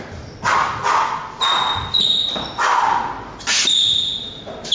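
A combination of boxing punches landing, about seven sharp thuds in quick, uneven succession, several followed by a brief high metallic ring.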